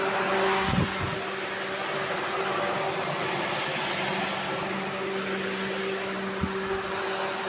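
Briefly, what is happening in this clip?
Plate shearing machine's motor running with a steady hum and hiss.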